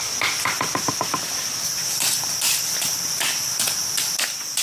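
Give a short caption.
A steady high insect drone runs throughout.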